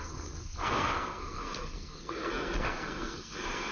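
Soft breaths close to the microphone, two gentle swells of breath noise about a second long, over a faint outdoor hiss.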